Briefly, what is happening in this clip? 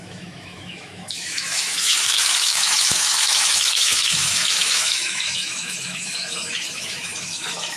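Chili-marinated fish pieces sizzling in hot oil.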